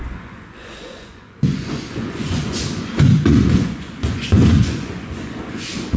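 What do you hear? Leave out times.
Aikido partners' bodies and bare feet thudding on the dojo mats, with the swish and rustle of their cotton gi.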